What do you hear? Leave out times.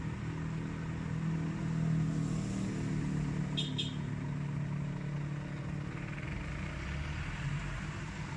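Scania G440 tractor unit's diesel engine idling steadily. Another diesel lorry drives past close by.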